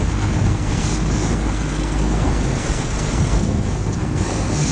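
Wind buffeting the microphone over a boat's engine running steadily, with sea water washing along the hull.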